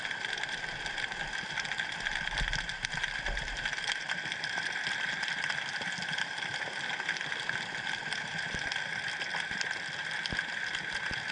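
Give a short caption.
Underwater sound picked up by a submerged camera: a steady hiss with a constant high whine, broken by a few dull low thumps.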